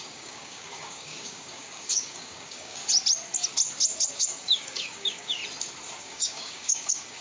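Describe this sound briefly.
Kolibri ninja sunbird, a young male in patchy moult ('trotol'), giving its rapid 'crewet' chatter: runs of short, sharp, very high chirps, some sliding down in pitch, with brief pauses between runs.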